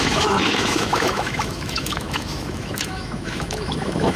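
A short splash of water in an aluminium bowl, then faint clicks and rustling as small fish are picked out of a wet cast net lying on gravel.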